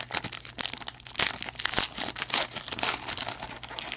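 Foil trading card pack wrapper being twisted, torn open and crinkled by hand: a dense run of irregular sharp crackles.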